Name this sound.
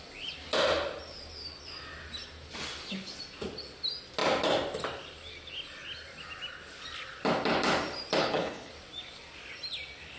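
knocking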